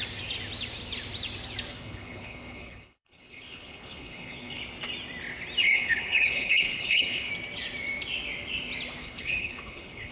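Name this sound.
birds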